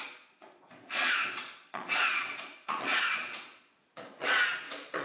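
Festool DuraDrive cordless autofeed drywall screwdriver driving collated screws into plasterboard in quick succession, about one a second. Each is a short burst as the brushless motor spins up when the tool is pushed against the board, then drops away as the screw seats and the strip feeds the next one.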